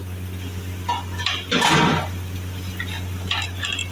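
Long metal ladle scraping and clinking against the sides of a large metal cooking pot as a thick beef curry is stirred. The loudest scrape comes about two seconds in. A steady low hum runs underneath.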